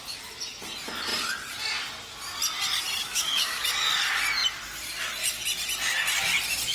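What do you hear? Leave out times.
A group of black-headed caiques squealing and screeching over one another without a break: many high-pitched calls overlapping.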